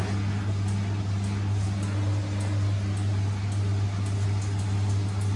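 Front-loading washing machine running, its drum turning with a steady low motor hum and fainter higher tones above it, on a first attempt to spin up the load.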